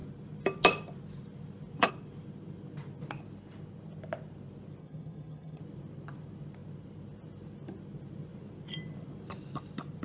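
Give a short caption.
A metal spoon and a drinking glass clinking against a glass mixing bowl of flour.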